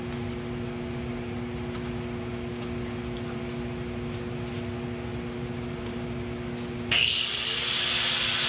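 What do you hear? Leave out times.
A steady low hum.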